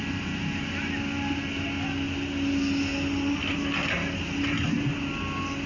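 Cat 320D excavator running with a steady diesel engine hum as the boom lifts and swings. About three and a half seconds in, the bucket dumps wet soil into a dump truck bed with a couple of thuds.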